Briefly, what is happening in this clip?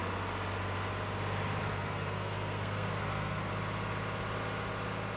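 Heavy DAF diesel trucks running under load as they haul a heavy trailer, a steady low engine drone.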